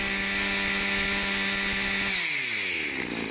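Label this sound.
brush cutter engine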